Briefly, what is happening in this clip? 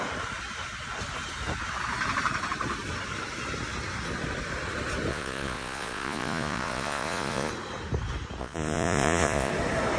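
Long freight train of car-carrier wagons rolling past close by, a steady rumble and rattle of wheels on rails.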